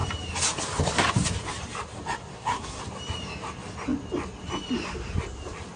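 A dog panting in irregular breathy bursts during rough play with a raccoon, the strongest bursts in the first second and a half, with a few faint short high calls behind.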